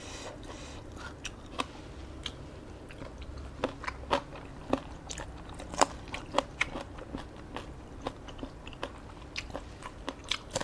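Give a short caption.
Close-miked chewing and crunching of a spicy salad with crisp raw vegetables: many small crunches throughout.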